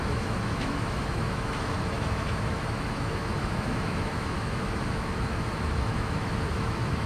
Colombarium ventilation pelouse
Fête des Morts
Cimetière du Père Lachaise - Paris
Ventilation, sous la pelouse (interdite)